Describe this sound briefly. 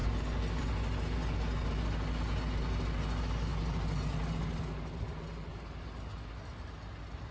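MAN TGA 26.350 tipper truck's inline-six diesel engine idling steadily.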